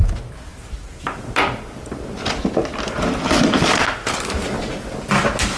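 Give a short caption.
Papers and folders rustling and crinkling as someone rummages through a cardboard file box, in several short bursts with a few sharp knocks.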